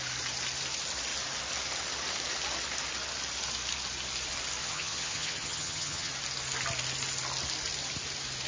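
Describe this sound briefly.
Water falling in drops and thin streams from an overhanging rock ledge, pattering and splashing onto rock and gravel below. It makes a steady, rain-like patter with no change.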